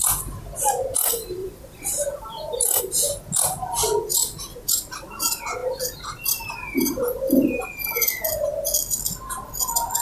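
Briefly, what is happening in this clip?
Tailor's shears snipping through stiff buckram interlining: a run of short, crisp snips.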